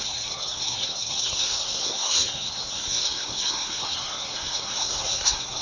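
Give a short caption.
Steady, high, shrill insect chorus of several even tones, with a few short crunches of footsteps and brushing through grass.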